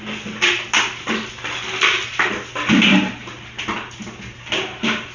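Pocket bully puppies playing tug-of-war with a rope toy, making short puppy noises, with a plastic bottle and jug knocking and scraping on the concrete floor in irregular bursts.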